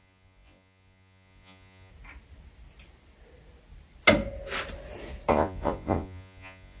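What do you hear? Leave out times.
Locking C-clamp pliers clamped on a stack of steel cutouts being worked by hand.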